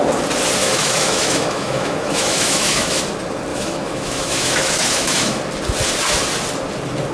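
Clear plastic wrap rustling and crinkling as a trolley speaker is pulled out of it, with a few soft handling knocks.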